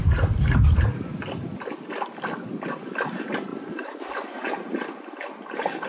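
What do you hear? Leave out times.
Golden retriever lapping water from a small plastic bucket: a quick, steady run of wet laps and tongue clicks.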